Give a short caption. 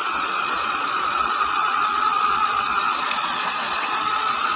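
Dental suction drawing air steadily through a Nola dry-field mouth isolation system, a constant even hiss.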